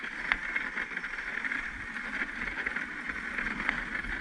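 Dog sled runners sliding over packed snow: a steady hissing scrape, with a couple of light clicks.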